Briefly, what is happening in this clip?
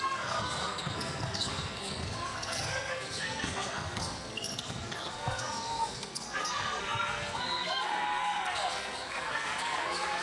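Basketball game on an indoor hardwood court: the ball dribbling and players calling out, echoing in a large hall.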